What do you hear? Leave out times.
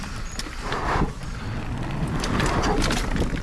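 Propain Spindrift enduro mountain bike riding fast down a rough forest trail: a steady rush of tyres and wind on the camera, with frequent sharp clicks and rattles as the bike goes over roots and bumps.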